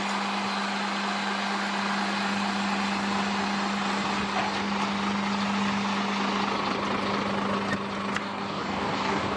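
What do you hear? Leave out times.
Heavy diesel dump truck running with a steady, even drone while its tipper body is lowered.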